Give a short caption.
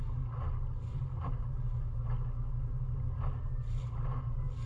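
20 hp Mariner outboard motor running steadily at cruising speed, heard from aboard the small cruiser it drives: a constant low drone with faint light ticks coming through it.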